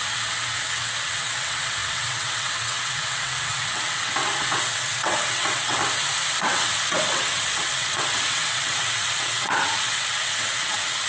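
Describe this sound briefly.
Mushrooms frying in oil in a nonstick pan with a steady sizzle. A steel spoon stirs them, scraping and tapping against the pan at irregular intervals.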